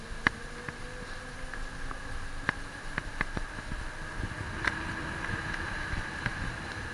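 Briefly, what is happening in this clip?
Wind buffeting the microphone and tyre rumble from an ST 520 mountain bike riding at speed on tarmac, with scattered sharp clicks and rattles from the bike.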